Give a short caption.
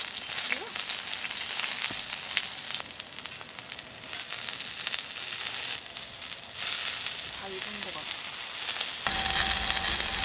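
Food frying in a hot pan: a loud, steady sizzle with many small pops and crackles.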